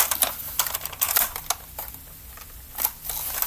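Scattered plastic clicks and knocks from a hard-plastic Bruder Land Rover toy being handled and pulled at the roof, the sharpest click a little under one and a half seconds in.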